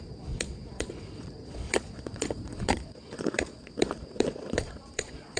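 A tent stake being driven into stony gravel ground with a handheld rock: a series of sharp knocks, about two to three a second, with a short pause a little over half a second in, stopping near the end.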